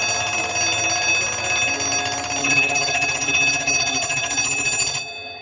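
The bell alarm of a freshly restored Favre-Leuba Jaz mechanical alarm clock ringing continuously, its hammer rattling against the bell. The ringing cuts off suddenly about five seconds in, as the button on top is pressed, leaving a brief fading ring.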